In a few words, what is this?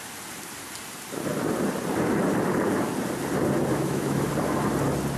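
rain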